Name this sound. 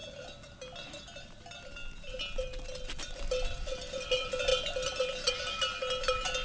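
sheep bell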